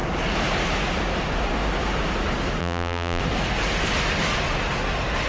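Steady city street rumble of traffic, heaviest in the low end, with no distinct events standing out.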